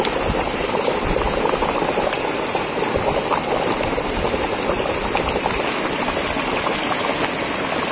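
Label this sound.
boiling pot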